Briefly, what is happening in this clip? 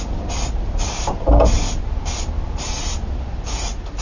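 Aerosol spray paint can hissing in about a dozen short bursts as an engine is sprayed.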